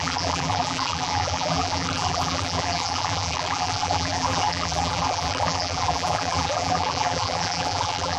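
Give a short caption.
Water splashing and trickling in a hydrographics dip tank as a part is pushed through and lifted out, with a steady low hum underneath. The water noise grows slowly louder.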